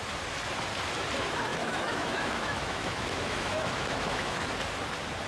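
Water splashing as a swimmer strokes through a pool, busiest from about one and a half to four and a half seconds in, over a steady hiss.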